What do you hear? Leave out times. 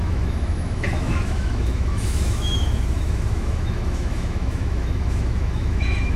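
Volvo B9TL double-decker bus under way, heard from inside its upper deck: its 9-litre engine and the road give a steady low drone.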